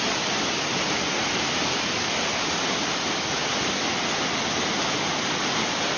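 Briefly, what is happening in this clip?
Fast river water rushing over rocks and a gravel bar in white-water rapids, a steady, even noise with no let-up.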